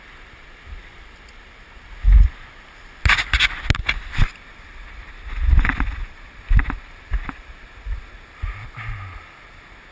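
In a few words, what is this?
handling noise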